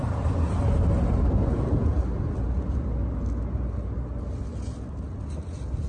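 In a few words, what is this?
vehicle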